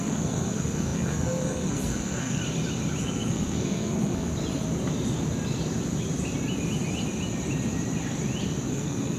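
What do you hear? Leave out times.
Rainforest ambience: a steady high-pitched insect drone with many short chirps and calls scattered through it, over low steady background noise.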